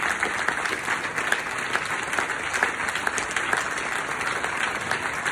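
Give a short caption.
Audience applauding: many hands clapping steadily, with no break.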